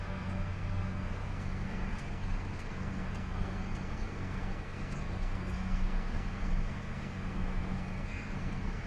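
Tractor engine running steadily under load while pulling a round baler that is picking up and rolling hay, the baler's machinery mixed in with the steady engine hum.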